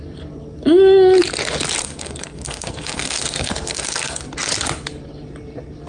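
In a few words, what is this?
plastic wrapper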